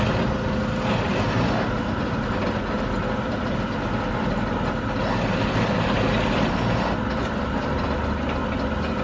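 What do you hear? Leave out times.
Steady running engine noise, like a motor vehicle, continuing without a break.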